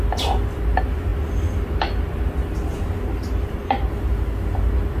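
Steamed milk poured quietly from a steel pitcher into a ceramic cup over a steady low hum, with four light clicks spread through the pour.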